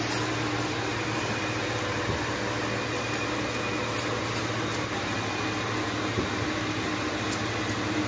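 A steady low hum fills the kitchen while a wooden rolling pin rolls roti dough out on a marble board, with a soft knock twice.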